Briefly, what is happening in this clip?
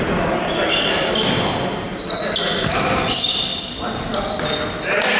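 Basketball game in a gym: sneakers squeaking on the hardwood floor, the ball bouncing and players' voices calling out, all echoing in the hall.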